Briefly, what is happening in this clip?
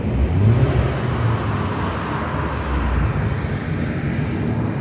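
Jet airliner passing high overhead.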